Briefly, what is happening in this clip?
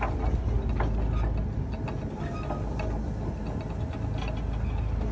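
A large fishing boat's engine running with a steady low rumble, with scattered light knocks and clinks.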